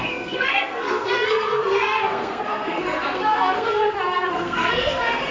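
A roomful of children chattering and calling out all at once, many high voices overlapping without a break.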